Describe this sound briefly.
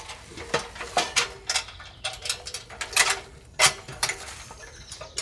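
Metal clanking and clinking as a small portable steel wood stove is put together by hand, its parts and fold-out wire side racks knocking and scraping in irregular bursts.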